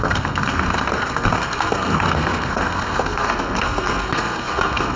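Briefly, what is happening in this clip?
An audience applauding steadily, many hands clapping at once.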